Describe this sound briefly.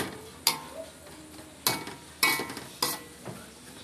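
Metal spatula knocking and scraping against an aluminium wok while stirring pounded cassava leaves: five sharp clanks at uneven intervals.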